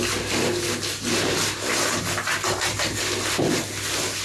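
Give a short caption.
Hands scrubbing shampoo lather into a wet dog's coat: a continuous run of quick, wet rubbing strokes.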